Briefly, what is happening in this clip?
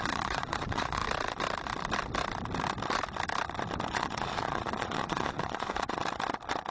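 Steady rush of wind and road noise on the microphone of a camera carried on a moving bicycle, with frequent crackles.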